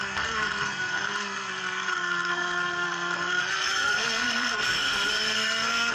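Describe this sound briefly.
Twin-cylinder two-stroke superkart engine at full throttle, heard from the kart over the rush of wind. Its pitch climbs and drops back at each upshift.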